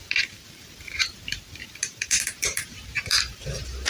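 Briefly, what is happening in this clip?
Small hard-plastic toy dollhouse furniture pieces clicking and clattering against each other and against the plastic house as they are handled.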